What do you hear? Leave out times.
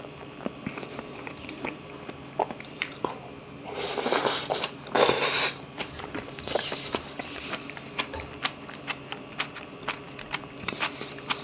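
Close-miked wet chewing and mouth sounds of eating braised kimchi strips by hand, with many small clicks and smacks.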